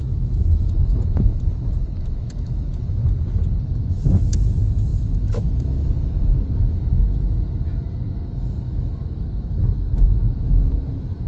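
Steady low rumble of a car's engine and tyres heard from inside the cabin while driving, with a few faint clicks.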